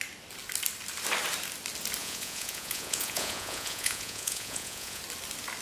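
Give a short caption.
Egg frying in hot oil in a nonstick pan.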